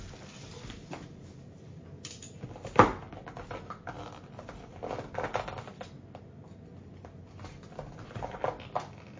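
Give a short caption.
Hands opening a sealed cardboard trading-card box: a blade cutting the seal.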